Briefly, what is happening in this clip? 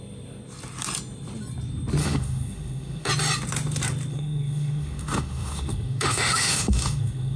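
Kitchen handling sounds: a metal baking tray and utensils clinking and knocking.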